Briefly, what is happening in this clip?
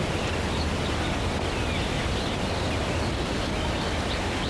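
Outdoor grassland ambience.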